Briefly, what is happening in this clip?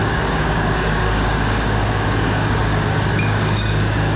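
A vehicle engine running steadily, a constant low drone with no change in speed.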